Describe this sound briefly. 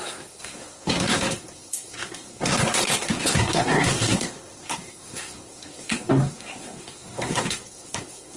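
Dry pasta dropped by hand into a stainless steel pot of water, in short irregular bursts of clatter and rustle with a few single clicks.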